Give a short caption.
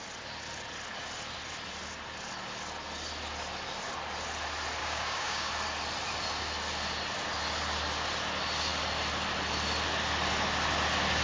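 ÖBB class 2067 diesel shunting locomotive approaching along the track, its engine drone growing steadily louder.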